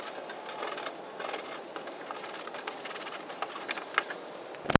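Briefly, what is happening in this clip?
Scrubbing and scraping inside a plastic IBC tote: a dense, irregular stream of scratches and knocks.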